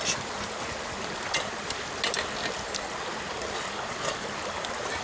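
Wood campfire crackling with a steady hiss and a few sharp pops, the loudest a little over two seconds in.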